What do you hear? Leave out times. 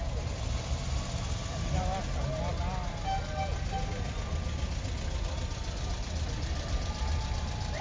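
Vintage Volkswagen Beetles driving past in a street parade, with a steady low rumble of engines and traffic.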